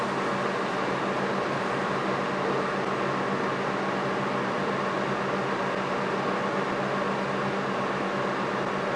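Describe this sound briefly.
Steady hum and hiss of running equipment, even and unchanging throughout.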